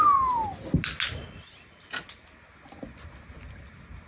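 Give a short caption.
A person whistling a dog's 'down' cue.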